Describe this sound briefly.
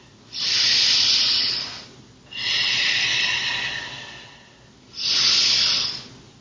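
A woman's deep, audible breathing during a yoga balance pose.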